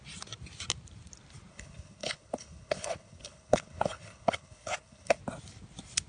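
Wooden spatula tossing raw chicken pieces in flour in a metal camp pot: irregular taps, scrapes and soft wet squelches, with one sharper knock a little past the middle.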